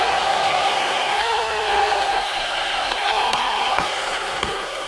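Corded electric chainsaw, run through an inverter from a solar-charged battery bank, cutting into a yellow birch: a steady high-pitched motor whine that rises slightly about three and a half seconds in, then drops in pitch near the end. A few sharp clicks sound over it.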